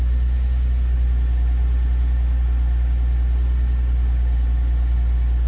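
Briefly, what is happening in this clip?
2011 Lexus IS250C's 2.5-litre V6 idling with the air conditioning running, heard from inside the cabin as a steady low drone.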